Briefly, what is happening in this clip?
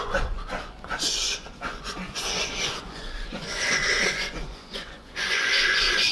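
Hard breathing of men shadow boxing, throwing uppercuts: a string of hissing breaths.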